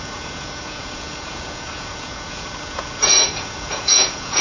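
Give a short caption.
Dishes clinking in short bursts.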